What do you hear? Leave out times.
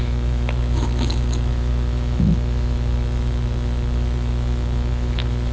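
A steady low electrical hum.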